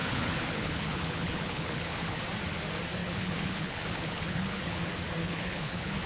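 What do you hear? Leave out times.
Steady rain sound, an even hiss, with a low steady hum beneath it.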